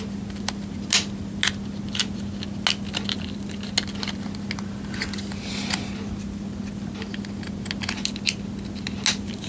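Sharp plastic clicks and small taps as a Fiat 500 flip-key fob is put together by hand, its shell parts and spring-loaded key blade clicking into place. The loudest click comes about a second in, and two more come near the end.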